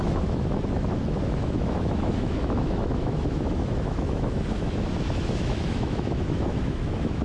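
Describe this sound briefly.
Strong wind buffeting the microphone in a steady low rumble, over choppy water washing and splashing against a concrete shore wall.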